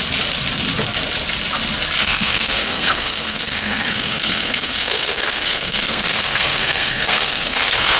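Melted butter and chicken fat sizzling on the hot charcoal and the skin of a rotisserie chicken as butter is drizzled over it: a steady crackling hiss, with a few faint clicks scattered through.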